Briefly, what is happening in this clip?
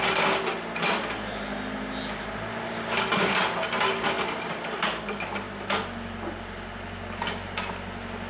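Hyundai 55W wheeled excavator's diesel engine running steadily while its steel bucket digs into rocky soil and rubble, with repeated bursts of clanking and scraping.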